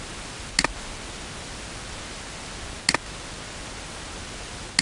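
Computer mouse clicked three times, about two seconds apart, each a sharp press followed by a quieter release, over faint steady hiss.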